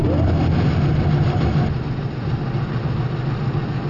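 Large woodworking band saw running: a steady mechanical whir over a low hum, loudest in the first second and then settling.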